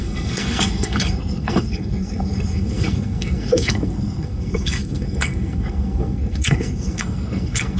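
A person chewing a mouthful of fried chicken with the mouth closed: soft mouth sounds with scattered small clicks, and one sharp click about three and a half seconds in.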